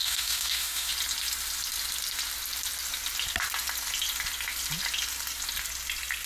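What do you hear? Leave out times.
Chopped red onion dropped into hot oil and mustard seeds in a non-stick wok: a sudden loud sizzle that settles into steady frying, with scattered sharp pops and crackles.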